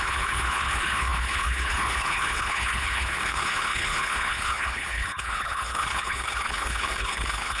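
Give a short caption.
Go-kart engine running at racing speed, its pitch rising and falling through the lap, under heavy wind rumble on the microphone.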